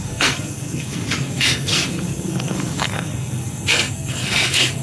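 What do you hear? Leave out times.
Crickets chirping steadily at night over a low hum, with about eight short clicks and scuffs scattered through it.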